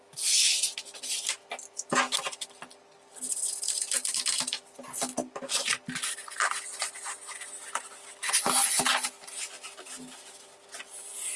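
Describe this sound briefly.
Hand work on a foam model wing.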